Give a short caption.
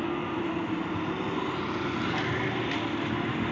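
Diesel engines of Hino FM1J trucks hauling cement loads, running as a steady deep drone that grows slightly louder as the trucks come closer.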